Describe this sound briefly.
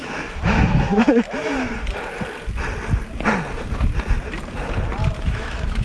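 Mountain bike riding down a dirt trail: tyres rolling over dirt and the bike rattling over bumps.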